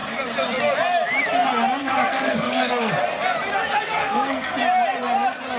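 Men talking, several voices overlapping, over the general chatter of an outdoor crowd.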